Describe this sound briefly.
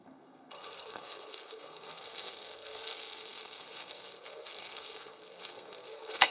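Clear plastic disposable gloves crinkling as hands tear apart a grilled whole chicken, with crackling of the skin and meat pulling apart.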